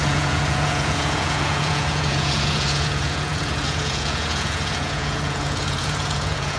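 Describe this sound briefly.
Engine of a small rail-mounted track maintenance machine towing hopper carts, running steadily as it passes and moving away along the track, its sound slowly fading.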